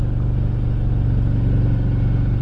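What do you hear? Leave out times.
Harley-Davidson Road Glide's V-twin engine running under way on the road, heard from the rider's seat. Its pitch climbs and drops several times.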